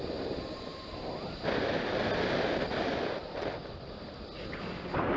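Wind buffeting the microphone during a paragliding flight: a loud rushing noise that swells about one and a half seconds in and again near the end.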